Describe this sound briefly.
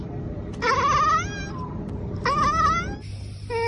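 A domestic cat meows: three long, wavering calls that bend up and down in pitch. They are preceded by three sharp knocks and a person's wavering shout.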